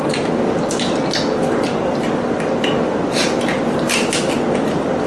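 Close-miked eating sounds: irregular small clicks and crackles of lobster shell being chewed, handled and snipped with kitchen scissors, over a steady low hum.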